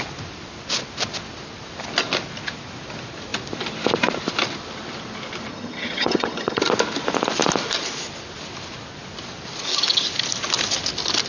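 Rustling and crackling of terrarium plants and dry leaf litter, in short clusters of sharp clicks and crinkles with quieter gaps between them.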